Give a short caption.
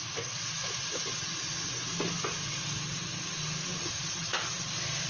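Onion and tomato masala sizzling steadily in hot oil in a pot, over a steady low hum.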